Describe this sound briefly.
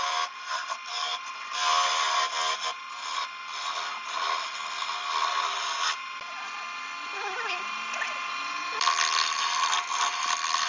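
A chisel cutting a spinning wood blank on a wood lathe: a continuous rasping scrape of shavings coming off.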